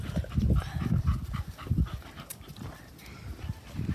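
Handling noise from a phone camera being passed from one person to another: irregular low thumps and rubbing on the microphone, heaviest in the first two seconds and then dying down.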